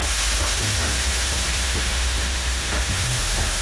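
Onion, tomato and arugula masala sizzling steadily in a pan on a portable burner while being stirred with a wooden spatula. A few light taps of the spatula against the pan come through.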